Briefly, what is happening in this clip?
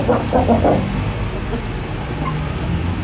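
Parrot Beak Aseel chickens calling: a few short clucks.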